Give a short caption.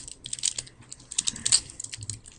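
Hard plastic parts of a Transformers War for Cybertron Optimus Prime action figure clicking, snapping and rattling as it is twisted and folded by hand into vehicle mode, with soft rustling of handling between the clicks.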